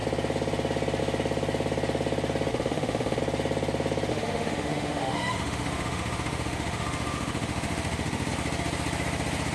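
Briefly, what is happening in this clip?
Sawmill bandsaw and its drive running steadily and loudly.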